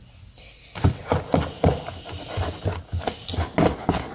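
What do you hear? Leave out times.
Wooden stick stirring thick slime in a plastic tub, knocking and scraping against the tub's sides in a quick, irregular series of knocks.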